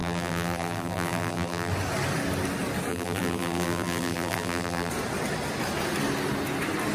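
Tamiya Mini 4WD cars running on a plastic multi-lane track: a steady whirring and rattling that holds at one level throughout.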